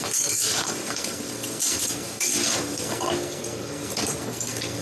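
Metal spatula scraping and clinking against a steel wok as pork and potato pieces are stirred and fried, a stroke about every second over a light frying sizzle.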